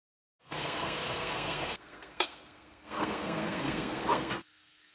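Machine tool cutting rack teeth into a steel sleeve, heard in short edited stretches of loud machining noise. A quieter stretch between them holds a sharp metallic clink, and the sound drops to a low steady hum near the end.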